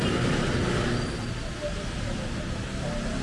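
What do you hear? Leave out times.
City road traffic.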